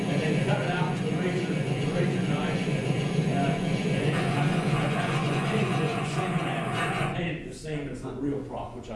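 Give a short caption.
Engine-sound simulator in an electric RC T-6 Texan model, playing a recorded aircraft engine through its speaker as a steady low drone.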